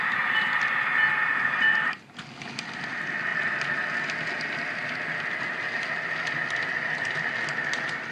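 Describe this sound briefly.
Soundtraxx Tsunami sound decoder in an Atlas HO-scale ALCO C424 playing its diesel engine sound through the locomotive's small speaker as it runs, mixed with the model's wheels on the track.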